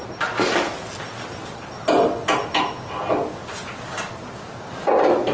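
Aluminum grille clattering and knocking as it is lifted and fitted into the front of a 1963 Chevy pickup, with two sharp knocks, about two seconds in and near the end, among lighter handling clatter.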